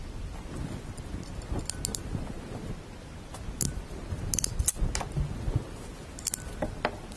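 Sharp clicks and small metallic snaps from a hand crimping tool being worked, as a spade terminal is set in its jaws and a stripped wire is fed into it. The clicks come scattered, some in quick groups of two or three.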